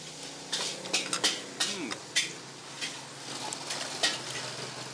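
Irregular metal clanks and clatter of cooking utensils against pans and dishes at a noodle stall, over a steady low hum, with a brief voice in the background.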